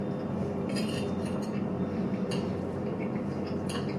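Metal fork clinking and scraping on a dinner plate as food is picked up: a handful of separate short taps, over a steady faint hum.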